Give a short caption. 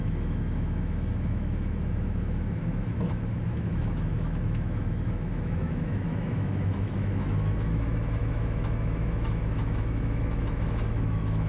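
Valtra 154e tractor's diesel engine running steadily under way, heard from inside the cab as a low drone whose note shifts slightly now and then, with a few light knocks or rattles.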